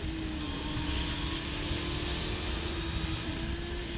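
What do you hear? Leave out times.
Sport motorcycle engine running in slow highway traffic, its pitch rising and easing off.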